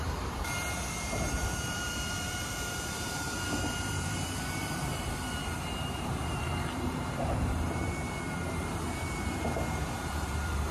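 Eachine E130 electric RC helicopter in flight: a steady high whine from its motor and rotors, the pitch wavering slightly now and then, over a low rumble.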